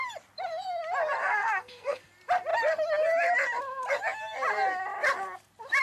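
A group of German shepherd puppies whining and yipping as they tug at a stick together in play. Wavering high-pitched calls run on for several seconds, then three short sharp yelps come near the end.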